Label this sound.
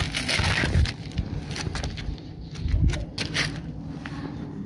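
burning foam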